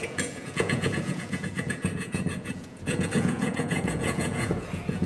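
A flat abrasive bar rasping back and forth over the rusty steel rim of an 8-inch woofer frame in quick strokes, with a brief pause a little past the middle. The strokes roughen and clean the metal so the glue for the new surround grips.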